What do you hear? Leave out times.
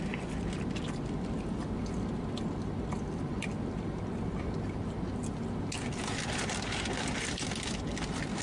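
Close-up chewing and mouth sounds of a man eating barbecue pulled pork.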